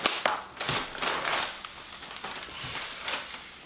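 Rustling packing paper, then air hissing out of a squeezed green rubber squeeze toy for under a second, a fart-like noise. A burst of laughter comes at the very end.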